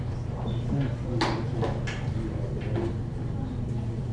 Muhlenberg College Hillel, West Chew Street, Allentown, PA, USA - A Level of Trexler Library
This recording was taken in the A Level of Muhlenberg College's Trexler Library.